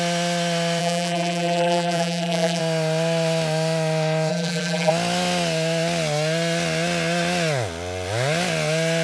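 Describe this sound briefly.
Two-stroke chainsaw running at high revs while cutting into the base of a standing hardwood tree.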